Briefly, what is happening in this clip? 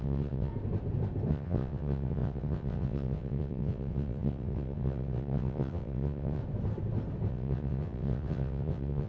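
Passenger train coach running at speed: steel wheels rolling on the rails with a steady heavy rumble and a constant scatter of clickety-clack clicks, heard through an open coach window.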